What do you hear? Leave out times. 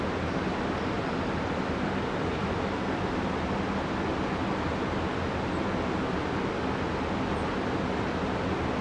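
Steady, even rush of a river, with no bird calls standing out.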